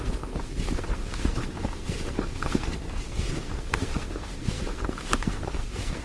walks with a parabolic ... horse and rider following from distance then eventually catching up ... bird calls ... blue tit ... yellowhammer ... collared dove ... tree sparrow ... background noise ... footfalls ... recordist ... all sorts ...
England, United Kingdom, 30 December